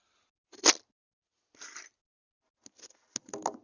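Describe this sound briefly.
Handling noise from a phone being moved and set down: a few short knocks and rustles.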